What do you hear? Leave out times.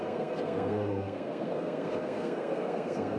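White-gas backpacking stove burning at full flame with a steady, even rushing noise under a pan of frying onions, with a few light clicks and knocks scattered through it.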